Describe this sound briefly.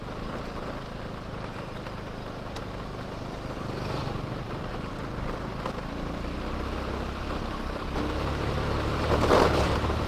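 Small motorbike's engine running under way, with wind and road noise.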